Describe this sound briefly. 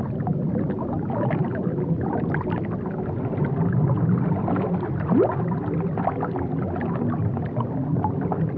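Aquarium water bubbling and gurgling steadily, a low, continuous churning with small crackling pops of bubbles through it.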